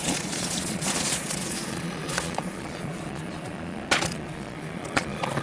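Cellophane shrink-wrap crinkling as it is torn and peeled off a plastic Blu-ray case, densest over the first two seconds. Then a few sharp clicks and taps as the case is handled, the loudest about four seconds in.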